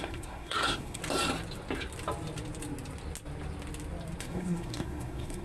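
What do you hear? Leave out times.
Metal spatula clicking and scraping in a wok of hot oil.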